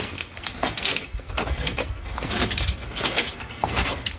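Footsteps crunching on beach pebbles, a step about every half second, with wind rumbling on the microphone.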